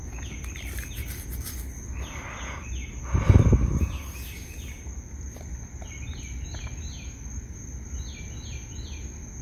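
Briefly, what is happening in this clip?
Night-time insect chorus: a steady high trill.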